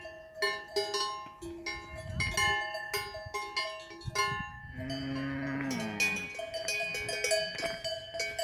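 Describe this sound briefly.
Large bells on the collars of grazing cows, clanging irregularly and ringing on as the cows move their heads.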